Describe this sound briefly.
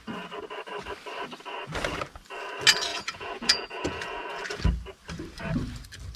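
Irregular knocks, clatters and rustling of gear being handled on a boat deck as the landing net with a freshly caught coral trout is brought aboard.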